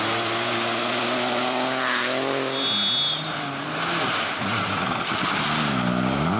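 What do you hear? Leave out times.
Rally car engines on a gravel stage, revving hard with the engine note swinging up and down through gear changes.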